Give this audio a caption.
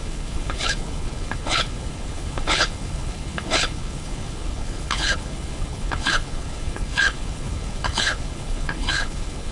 Knife Carve Wood
A knife gently carving a small wooden log.
Carving, Knife-Carve, Knife, Knife-Carve-Wood